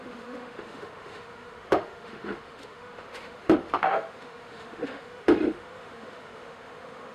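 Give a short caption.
Honeybees of a newly installed package colony hum steadily in an open top-bar hive.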